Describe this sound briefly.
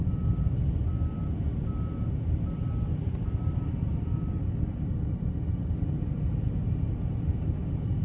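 Wheel loader working snow with a snow basket: a steady low engine rumble, heard through a vehicle's windshield.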